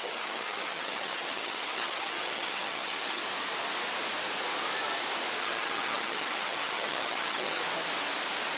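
Falling water rushing steadily, as from a waterfall.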